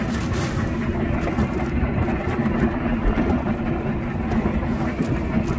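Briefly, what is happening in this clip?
Small fishing boat's engine running at idle, a steady low hum.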